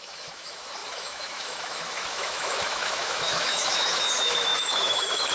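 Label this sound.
stream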